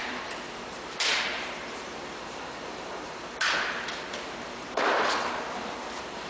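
Four sharp slaps and knocks from armed drill, a drill rifle being handled and passed between cadets with stamping footwork on a wooden gym floor, each one echoing in the large hall. The loudest comes about five seconds in.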